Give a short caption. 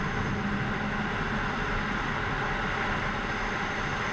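Kawasaki Z1000SX's inline-four engine running at steady cruising speed under a rush of wind noise.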